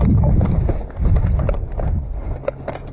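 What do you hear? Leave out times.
Footsteps on sand and leafy brush rustling close by as a player moves through scrub, with three sharp cracks.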